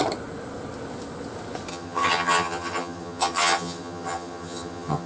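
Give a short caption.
A plastic screw cap being fitted back onto a small glass bottle and the bottle handled on a desk: a light click, a run of small clinks and rattles.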